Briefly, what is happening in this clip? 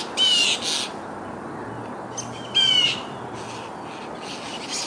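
Birds mobbing a perched owl, giving repeated short, harsh scolding calls in clusters with brief gaps.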